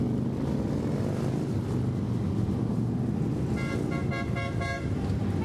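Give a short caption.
A procession of cruiser and touring motorcycles riding past, their engines a steady, low, dense rumble.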